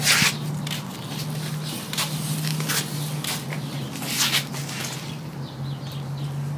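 Footsteps in sandals scuffing and slapping irregularly on a concrete path, fading out about four and a half seconds in.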